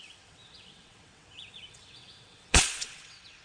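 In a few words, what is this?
rifle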